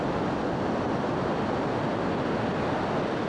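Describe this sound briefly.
Sea surf washing onto a sandy beach: a steady, even rush of waves with no single crash standing out.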